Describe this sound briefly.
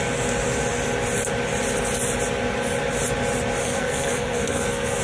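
Colored pencil scratching on paper in short strokes as small dots are coloured in. It is faint, over a steady low hum.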